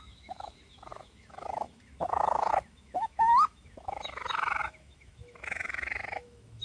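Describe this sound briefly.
Baby raccoon calling: a string of short, high chittering calls, some sliding up in pitch.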